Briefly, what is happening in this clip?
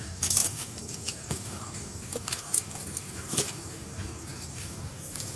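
Wet slaps and squelches of hands pulling fish out of a mud-covered net, with fish flapping in the mud.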